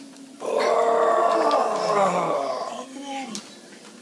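A toddler's long, drawn-out vocal sound lasting about two seconds, made with effort as she lifts a heavy pack of bottled water.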